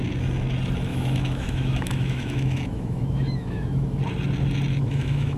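A steady low motor hum, with a few faint, short, high chirps that fall in pitch about three and a half and four and a half seconds in.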